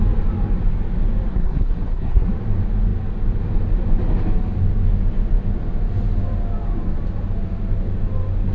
烏日區榮泉里, Taichung City - In the train compartment
In the train compartment, from Chenggong Station to Changhua Station